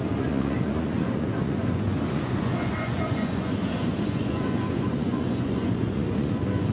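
A line of motorcycles riding past with their engines running, over steady street traffic noise. A semi-trailer truck passes close by in the middle, bringing a swell of hissing road noise.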